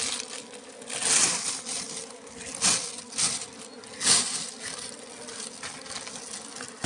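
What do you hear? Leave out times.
Steady buzzing hum of a colony of wild honeybees clustered on their comb.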